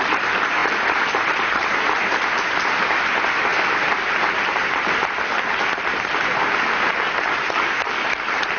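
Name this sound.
applause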